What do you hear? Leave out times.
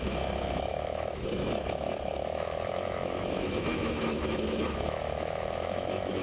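Small engine of a kids' Chinese ATV running under way on a dirt trail, its note repeatedly rising and falling as the throttle is opened and eased off.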